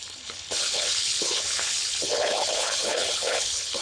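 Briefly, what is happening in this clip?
Fish curry sizzling in a steel wok as liquid is poured in, with a metal spatula scraping and stirring against the pan in short strokes.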